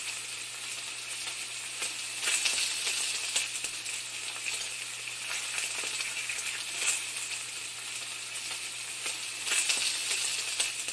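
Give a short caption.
Food sizzling in a hot pan: a steady hiss with irregular crackles and pops.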